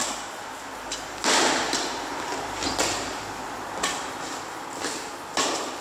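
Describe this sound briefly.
Badminton rally.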